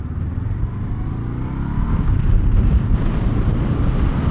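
Honda SCL500 parallel-twin motorcycle engine accelerating, its pitch rising for about two seconds, then wind rumble on the microphone growing louder as speed builds.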